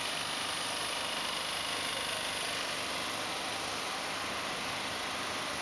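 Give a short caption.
Diesel engine of a heavy-haulage truck running steadily at low revs.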